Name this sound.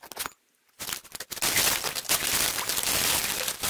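splashing water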